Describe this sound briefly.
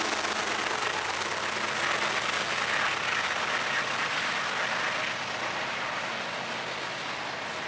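Freight train rolling past.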